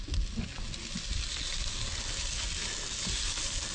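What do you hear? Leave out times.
Meat sizzling on a hot grill.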